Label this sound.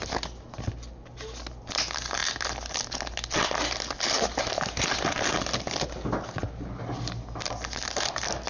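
card pack wrapper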